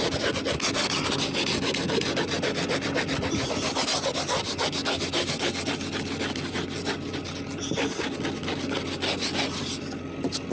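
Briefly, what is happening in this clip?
Ice scraper scraping ice off a car windshield in repeated rasping strokes.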